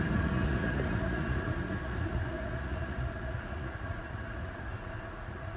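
A train out of sight, its low rumble and steady tones slowly fading away after a horn has sounded.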